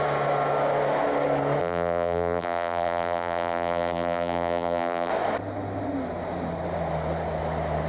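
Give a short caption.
Off-road 4x4 engines revving hard under load in a string of short clips, with wheels churning and throwing mud and water. The engine pitch holds.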